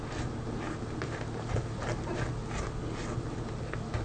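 Silicone spatula stirring flour into cookie dough in a glass bowl: faint, irregular soft scrapes and taps, a few a second.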